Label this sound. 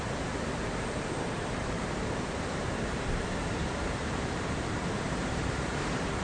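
mall ambience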